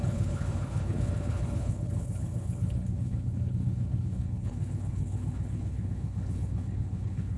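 Pickup truck engine running at low speed, heard from inside the cab while it tows a train of trailers: a steady low hum whose pitch rises slightly about four and a half seconds in.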